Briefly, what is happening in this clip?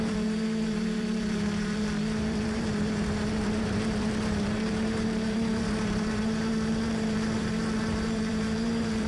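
DJI F450 quadcopter's four motors and propellers humming loud and close, as heard by a camera on the frame, the pitch drifting slightly up and down with the throttle.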